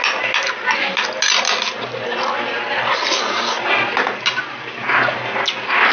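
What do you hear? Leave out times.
A metal spoon clinking and scraping against a small glass bowl as soup and rice are scooped up, with close-up slurping and chewing of the food.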